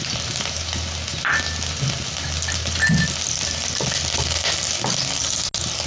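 Mixed vegetables sizzling in a wok as a spoonful of ghee melts in, with taps and scrapes of a wooden spatula. There is one sharp click about one and a half seconds in, and the sizzle grows louder about three and a half seconds in.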